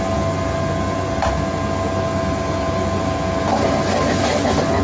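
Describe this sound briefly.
Stir-frying in a wok.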